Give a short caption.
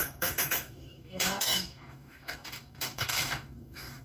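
Dishes and cutlery clattering and clinking on a kitchen counter as plates and utensils are handled.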